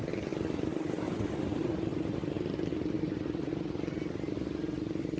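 A small engine running steadily at an even pitch, over the faint wash of waves breaking on the beach.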